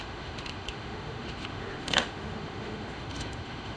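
Crab leg shell being snipped and cracked with small kitchen scissors: scattered light clicks, with one loud crack of shell about two seconds in.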